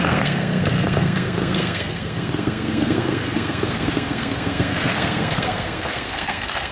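Vintage off-road motorcycle engines running under changing throttle on a dirt trail, the nearest bike fading a little as it rides off.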